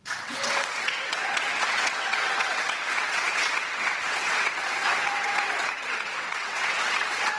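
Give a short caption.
Congregation applauding steadily after a handbell piece.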